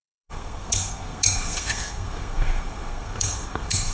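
Four faint, sharp clicks of a computer mouse and keyboard while settings are entered, in two pairs about half a second apart: one pair about a second in and the other near the end, over a low background hum.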